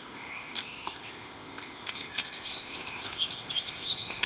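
Small songbirds chirping in short, quick, gliding notes, thickest in the second half, with a few sharp clicks about two seconds in and just before the end.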